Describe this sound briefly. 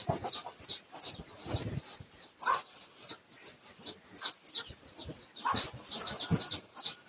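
Red junglefowl in a pen: a few short flurries of wing flapping and some low clucks.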